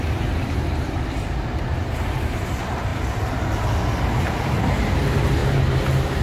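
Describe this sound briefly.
Street traffic on a wet road: a steady hiss and low rumble.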